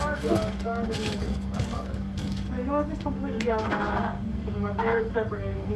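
Loose plastic Lego pieces clicking and rattling against each other as hands sift through a pile of bricks, a sharp click every half second or so. Faint indistinct speech plays in the background.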